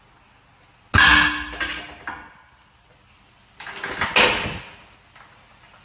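Heavy metallic bangs that ring out and die away: a hard strike about a second in, two lighter knocks just after it, then a clatter building into another hard strike about four seconds in.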